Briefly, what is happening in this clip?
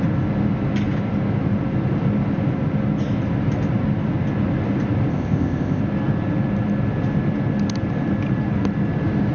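Steady cabin noise inside an Airbus A350 descending on approach. The Rolls-Royce Trent XWB engine hums and air rushes past the fuselage. A few faint steady whines sit above the hum, one slowly wavering in pitch, and there are occasional faint clicks.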